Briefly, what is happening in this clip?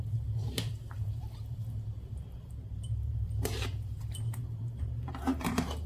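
Metal spatula stirring a simmering curry in a frying pan, scraping and clicking against the pan several times, over a steady low hum.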